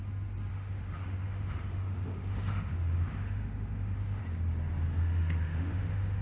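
A steady low rumble, with faint voices coming in near the end.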